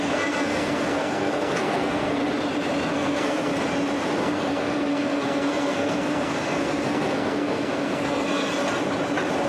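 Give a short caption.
Freight train of enclosed auto rack cars rolling past close by: steel wheels running on the rails with a steady, loud rumble and a steady hum through it.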